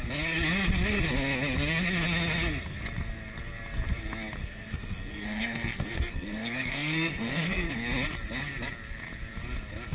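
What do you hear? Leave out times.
KTM 85 SX two-stroke dirt bike engine being ridden hard, heard close from the rider's chest: the revs climb and drop again and again as it accelerates, shifts and backs off, with three long loud stretches of hard acceleration.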